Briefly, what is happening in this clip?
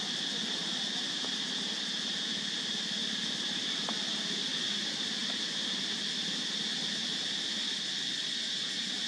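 A loud, steady, high-pitched insect drone, unchanging, with no pulses or breaks.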